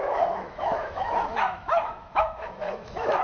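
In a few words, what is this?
dog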